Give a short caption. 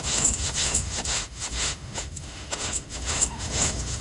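Hand scrub brush scraping over wet, soapy clothes laid on the floor, in quick irregular strokes.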